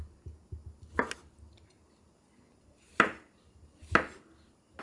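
Kitchen knife slicing button mushrooms thinly on a wooden cutting board: about five separate cuts, each ending in a sharp knock of the blade on the board, at uneven intervals.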